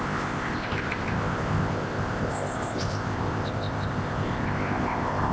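Steady outdoor background noise with a few faint, short, high bird chirps scattered through it, a small cluster about two and a half seconds in.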